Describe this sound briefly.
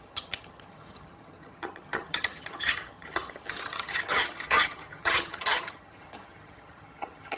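Hand ratchet with an extension loosening bolts on a car's front frame, clicking in quick, even strokes. A few scattered clicks come first.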